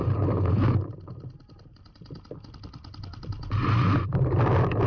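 Loud low rumble of wind and movement on the camera's microphone. It drops away for a couple of seconds in the middle, where a rapid string of sharp paintball marker shots snaps across the field, then the rumble comes back.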